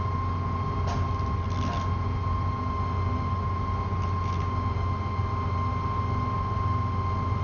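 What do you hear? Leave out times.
Steady low hum of a large ship's machinery.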